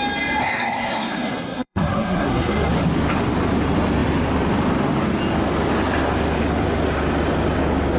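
London Underground train running with high-pitched wheel squeal for about two seconds. The sound then drops out briefly and is followed by a steady rumbling noise.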